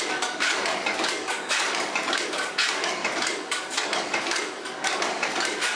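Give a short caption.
LAN DEE LD20 one-die, two-punch semi-tubular rivet heading machine running.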